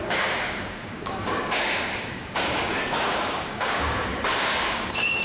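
Badminton rackets striking the shuttlecock: a string of sharp, irregular hits, roughly eight or nine, echoing in a large sports hall, with a brief high squeak near the end.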